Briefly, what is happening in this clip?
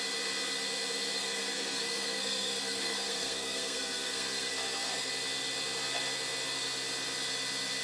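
Lathe running steadily as a turning tool cuts an epoxy pen blank down to size, shaving it into long curls.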